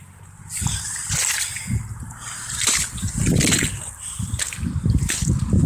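Feet squelching and splashing in wet quicksand as they sink and are pulled free, a run of wet slaps and crackles with irregular spacing. The loudest comes about three and a half seconds in.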